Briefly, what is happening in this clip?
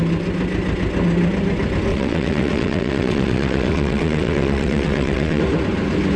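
Tractor's diesel engine running, heard from inside the cab as the tractor is driven.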